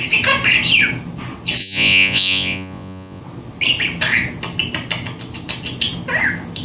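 Budgerigar warbling and chattering: quick runs of clicks, chirps and squawky notes, loudest about two seconds in, with a short break before it chatters again.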